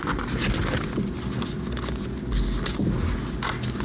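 Paper sheets being handled and turned close to a lectern microphone: faint, scattered crinkles and soft clicks.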